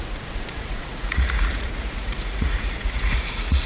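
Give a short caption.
Skis hissing and scraping through ungroomed snow in surges as the skier turns, over wind buffeting the microphone of a camera carried on the run.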